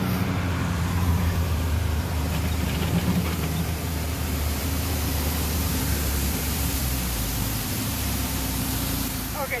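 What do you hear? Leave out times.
A John Deere Gator utility vehicle's engine, heard from the driver's seat as it drives along.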